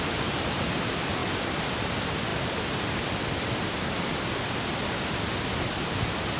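A steady, even hiss that holds the same level throughout, with no distinct knocks, bubbles or stirring standing out above it.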